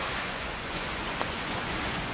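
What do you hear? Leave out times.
Small ocean waves breaking and washing up a sandy beach in a steady wash, with some wind rumble on the microphone.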